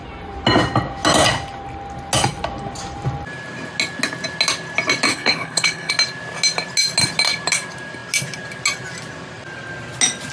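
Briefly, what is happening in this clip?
Serving utensils scraping and clinking against a glass mixing bowl as spaghetti squash is tossed with baked feta and tomatoes, in sharp irregular clinks.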